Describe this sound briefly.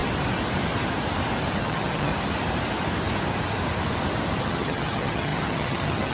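Steady rush of falling water from the Tad Sae waterfall's tiered cascades.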